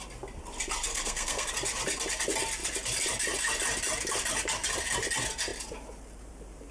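Wire whisk beating eggs in a small bowl: a fast, continuous run of light scraping clicks against the bowl.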